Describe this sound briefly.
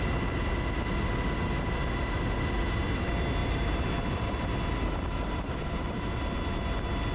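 UH-60 Black Hawk helicopter in flight, heard from inside the open-door cabin: a loud, steady din of its twin turboshaft engines, rotors and rushing air, with a constant high whine over it.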